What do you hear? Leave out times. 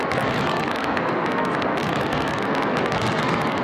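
Fireworks salute bursting overhead: a dense, unbroken crackle of many small pops at an even level throughout.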